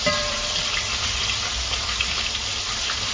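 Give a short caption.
Garlic and onion sizzling in hot oil in a pot, with a wooden spoon stirring them; a steady frying hiss with small crackles throughout.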